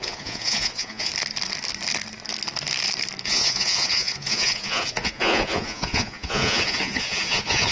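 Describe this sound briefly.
Clear plastic wrapping crinkling and crackling irregularly as packaged items are handled, with a few louder knocks of handling.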